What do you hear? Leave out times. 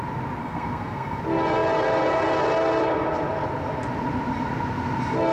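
Horn of a CSX GE AC6000CW locomotive sounding the grade-crossing signal.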